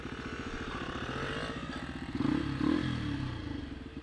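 Small Honda four-stroke single-cylinder dirt bike engines putting steadily at idle. A throttle blip rises in pitch, then an engine revs hard for about a second midway as a bike pulls away off the line, before the putter settles back.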